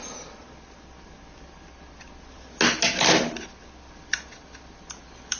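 Clicks and taps from handling a small plastic door/window sensor: two sharp, louder clicks about two and a half seconds in, then a few faint ticks.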